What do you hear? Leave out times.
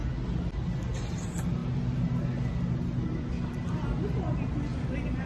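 Steady low rumble and hum of a big store's interior, with faint voices in the background.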